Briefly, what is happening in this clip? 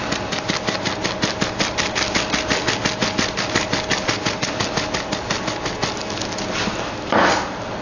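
Dessert-topping handling sounds as crushed nuts and chocolate sauce go onto a croffle.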